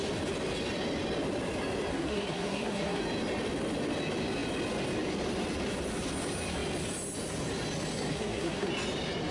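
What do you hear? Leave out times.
Freight cars of a mixed freight train rolling past at close range, their steel wheels running on the rails in a steady, loud run.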